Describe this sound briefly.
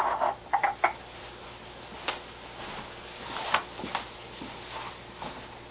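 Speaker cables and their plugs being handled by hand at the back of bookshelf speakers: scattered, irregular quiet clicks, taps and rustles as the wires are disconnected and reconnected.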